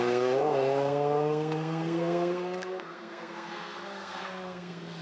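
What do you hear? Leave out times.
A racing hatchback's engine revving hard through a cone slalom. Its pitch climbs and drops again and again as the driver accelerates and lifts between the gates, with tyres squealing at times.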